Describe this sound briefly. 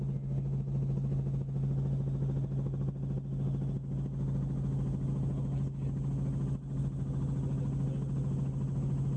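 Helicopter in flight heard from inside the cabin: a steady, loud drone with a strong low hum.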